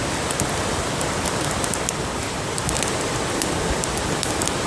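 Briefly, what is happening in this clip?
Wood campfire crackling, with irregular sharp pops, over the steady rush of a stream.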